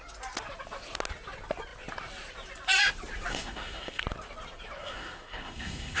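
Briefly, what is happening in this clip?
A flock of Sonali chickens clucking sporadically and softly.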